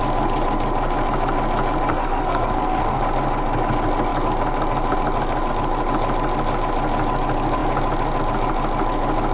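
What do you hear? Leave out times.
Bernina domestic sewing machine running steadily at an even speed, its needle stitching continuously through a layered quilt block during machine quilting.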